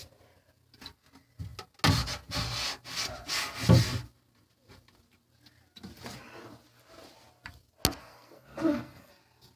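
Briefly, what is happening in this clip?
Someone shifting about in a cramped closet: scattered rustling and bumping as things are moved and stacked, with a few short breathy vocal sounds.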